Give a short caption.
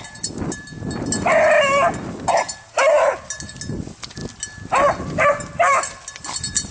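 A beagle bays on a rabbit's trail.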